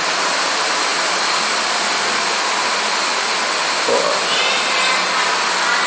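Steady, even hiss of background noise, with one short high-pitched squeak about four seconds in.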